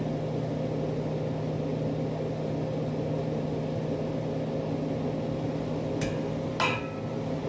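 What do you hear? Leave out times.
Kitchen range hood exhaust fan running with a steady whir and hum.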